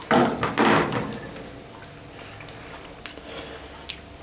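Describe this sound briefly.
Water poured into a frying pan of calcined soda (sodium carbonate).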